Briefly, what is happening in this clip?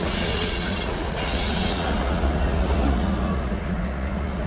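Coal train's steel hopper cars rolling past: a continuous rumble of wheels on rail with repeated clacks over the rail joints and thin, high wheel squeal that comes and goes.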